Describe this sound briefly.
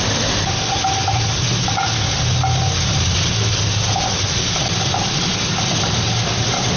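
Whole spices dry-roasting in a nonstick pan with a steady hiss and light ticks.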